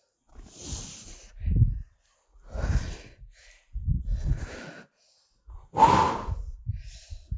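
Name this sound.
breathing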